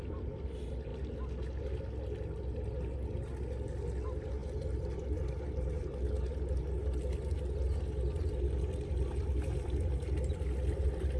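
Sea Ray Sundancer's Mercruiser 7.4 L V8 inboard power idling in gear as the boat pulls out of its slip: a steady low engine rumble that slowly grows louder as the boat swings round.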